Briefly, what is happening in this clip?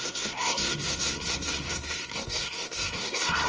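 Cheap steel wire brush scrubbing back and forth along the grain of a torch-charred wooden board, in quick, even, rhythmic strokes. It scratches away the soft burnt wood to bring out the grain texture (wood brushing).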